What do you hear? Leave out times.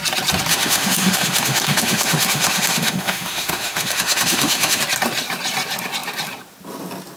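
A spoon scraping and tapping a mixture out of a small bowl into a plastic mixing bowl, in scattered clicks.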